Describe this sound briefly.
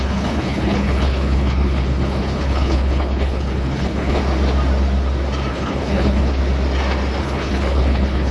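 Neral–Matheran narrow-gauge toy train running along the line, heard from aboard a carriage.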